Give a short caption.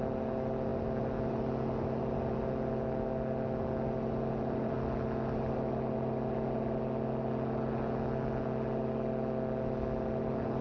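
Gyroplane's Rotax engine running at high power.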